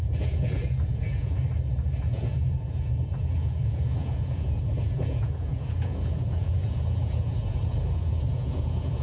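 Steady low rumble of a Rajdhani Express passenger coach running on the track, heard from inside the coach.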